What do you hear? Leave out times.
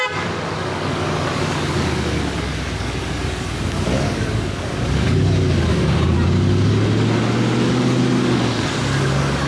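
A white first-generation Audi R8 rolling through traffic.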